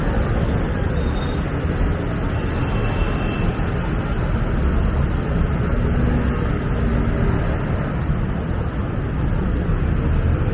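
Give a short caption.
Steady city road traffic noise: a continuous low rumble of passing vehicles with no single event standing out.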